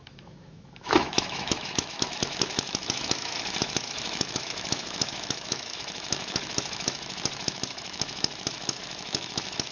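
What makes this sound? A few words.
model engine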